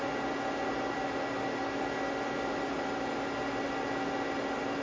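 Steady hum of a powered-up Mazak CNC lathe standing idle: fans and motors running evenly, with a few constant tones over a fan-like hiss.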